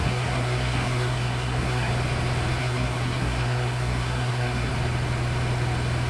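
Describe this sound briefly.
Light aircraft's piston engine and propeller droning steadily in level cruise, heard from inside the cockpit.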